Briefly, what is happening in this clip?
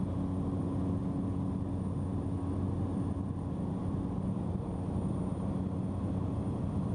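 De Havilland DHC-3 Otter floatplane's engine and propeller droning steadily in flight, heard inside the cabin, with a faint high whine over the low drone.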